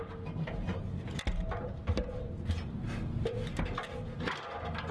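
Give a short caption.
Irregular knocks and clatter of feet and hands on a ladder as someone climbs down it onto gravel, with handling noise close to the microphone, over a steady hum.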